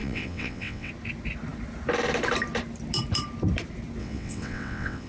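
A watercolour brush dabbing lightly on paper in quick, faint taps, about five a second. Then a short clatter and a few sharp clicks with a brief ring, as the brush is knocked against a hard container.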